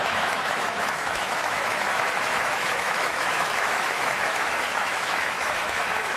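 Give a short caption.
Studio audience applauding after a stand-up punchline.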